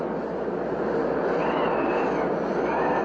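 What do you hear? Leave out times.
A high whistling tone that wanders slowly up and down in pitch, over a steady rushing noise.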